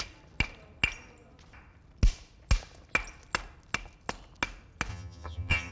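Antler billet striking the edge of a stone cleaver, knocking off a series of flakes: about a dozen sharp knocks, each with a brief ring, coming roughly two a second, with a short pause after the first second. The loudest blow falls a little after two seconds in.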